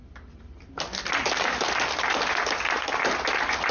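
Audience applauding: a burst of clapping from many hands that starts suddenly about a second in and begins to thin out near the end.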